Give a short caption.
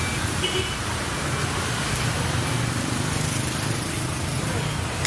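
Steady low rumble of street traffic.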